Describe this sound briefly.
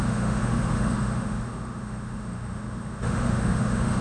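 Steady low hum under a background hiss of room noise.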